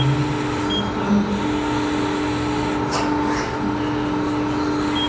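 Amada FBD-8025 NT hydraulic press brake standing idle with its hydraulic pump motor running: a steady hum. Three short high beeps come at the start, about a second in and near the end.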